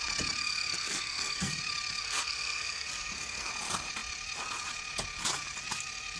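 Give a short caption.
Small electric motor and gearbox of a WPL radio-controlled truck whining steadily as it drives, with scattered clicks and rattles from the wheels and log trailer rolling over gravel.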